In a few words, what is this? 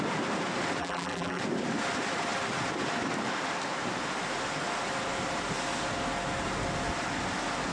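electric train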